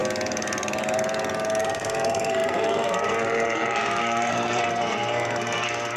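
Engine of an F1 racing powerboat running at high revs as the boat speeds across the water: a steady whine of several pitched tones that wavers slightly in pitch.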